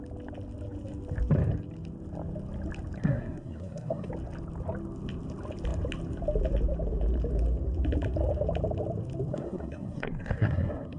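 Muffled underwater sound picked up by a diver's camera: water rushing and bubbling, with many sharp clicks and a few louder surges, over a steady low drone.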